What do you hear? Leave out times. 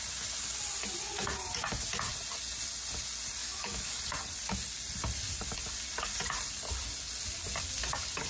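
Butter melting and sizzling in a hot nonstick skillet of drained string beans. A wooden spatula stirs the beans, knocking and scraping against the pan in irregular sharp clicks over the steady sizzle.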